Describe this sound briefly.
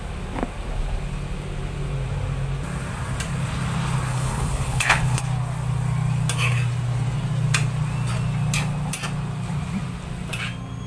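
Metal spatula scraping and knocking against a wok as bitter melon and carrots are stir-fried, over a steady sizzle and a low hum.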